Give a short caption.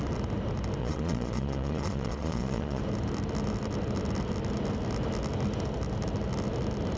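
Steady running noise heard inside the passenger cabin of an E5 series Shinkansen travelling along the line: a loud, even rumble of wheels and rushing air, with a faint steady hum underneath.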